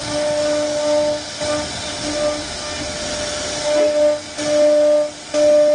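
CNC router spindle running with a steady whine while its bit carves into a wooden panel, over a hiss of cutting. In the last couple of seconds the whine breaks off and comes back several times.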